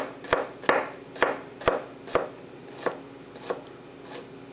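Chef's knife finely chopping onion on a plastic cutting board: a steady knock of the blade about twice a second, growing fainter after about two and a half seconds.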